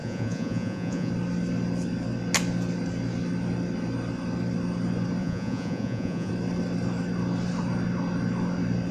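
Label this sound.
hum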